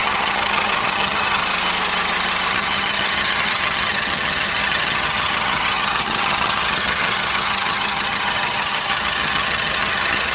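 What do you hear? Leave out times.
Cummins 4BT 3.9-litre four-cylinder turbo diesel idling steadily with no exhaust pipe or turbo plumbing fitted, so it runs open and unmuffled.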